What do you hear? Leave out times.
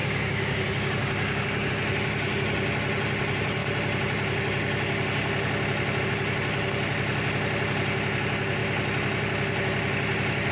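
John Deere tractor's diesel engine running steadily, heard from the driver's seat.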